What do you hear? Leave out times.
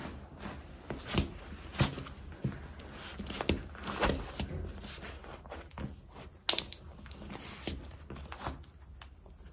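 Scattered light taps, clicks and rustles at an irregular pace.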